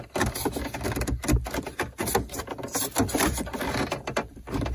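Plastic dashboard trim around a cigarette lighter being worked loose by hand: scattered clicks and taps with light rubbing between them, the sharpest clicks about a second and a half and three seconds in.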